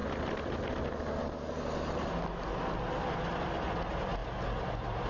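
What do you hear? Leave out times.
Old fire engine's Waukesha gasoline engine running under way, heard from the cab with a really low engine gurgle. Its note rises slowly as the truck gathers speed.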